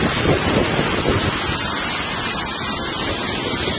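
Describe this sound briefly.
Waterfall cascading down a cliff face: a steady rush of falling water, with uneven low rumbles of wind on the microphone.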